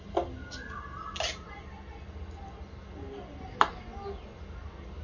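A metal spoon clicking against an aluminium kadai a few times, the loudest click a little before the end, while a lump of ghee melts over a low gas flame. A steady low hum runs underneath.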